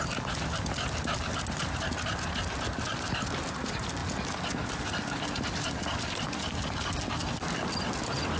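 Footsteps of a person and a leashed dog on a concrete sidewalk: a quick run of light clicks and taps. Near the end the low hum of a car grows louder as it approaches.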